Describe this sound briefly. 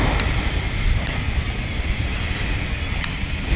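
Wind buffeting the microphone outdoors as a steady, uneven low rumble, with a few sharp clicks or knocks.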